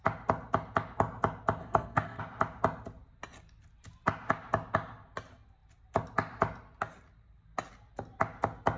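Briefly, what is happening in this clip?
Metal cleaver mincing tomatoes on a wooden chopping board.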